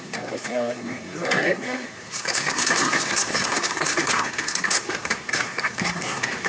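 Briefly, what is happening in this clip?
Indistinct voices with clicks and rustling, and chickens' calls.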